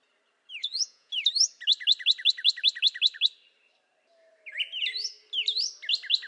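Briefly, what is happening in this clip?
Northern cardinal singing.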